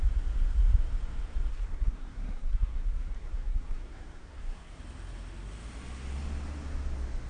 Soundscapes > Urban
STeDe traffic 11.08 am
Recorded with zoom H1 essential
FieldRecording, Traffic, Padova